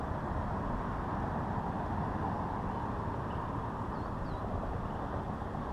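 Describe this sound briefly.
Steady rushing outdoor background noise.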